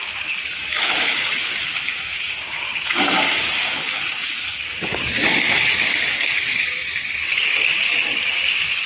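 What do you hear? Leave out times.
Heavy monsoon rain falling steadily, with rainwater splashing off a roof edge.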